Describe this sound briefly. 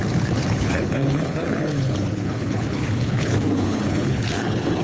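Engines of lowered classic Japanese cars running as the cars drive slowly past one after another, a steady low exhaust rumble that swells as each car passes.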